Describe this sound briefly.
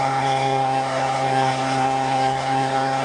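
OS 160 two-cycle engine of a large model aerobatic plane running on a ground run.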